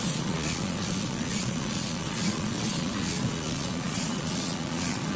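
Interfold dispenser napkin machine running at speed: a steady mechanical hum with a hissing beat about twice a second.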